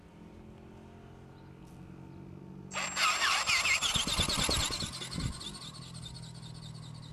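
Radio-controlled flapping-wing seagull ornithopter passing close by. A faint steady hum suddenly gives way, about two and a half seconds in, to a loud whirring of its electric motor and gearing, with fast repeating strokes and heavy low thumps. It then settles into a steadier humming drone.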